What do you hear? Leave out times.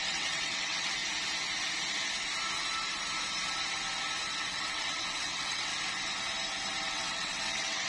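Sawmill band headsaw running steadily while sawing a bengkirai hardwood log into boards, an even, unbroken noise of blade and wood.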